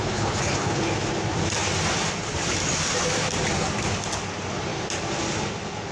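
Interior noise of a New Flyer XDE40 diesel-electric hybrid bus under way: a steady rush of road and drivetrain noise that grows louder for a moment about one and a half to two and a half seconds in, with a few short rattling clicks.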